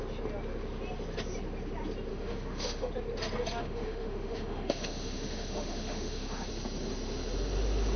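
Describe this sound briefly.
Sor C 9.5 bus's diesel engine idling steadily at a stop, with voices and scattered clicks and rattles around the driver's cab.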